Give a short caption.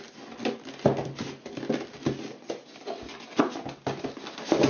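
Hands handling a cardboard headset box: irregular scrapes, rubs and light knocks as the outer sleeve is worked off the inner box.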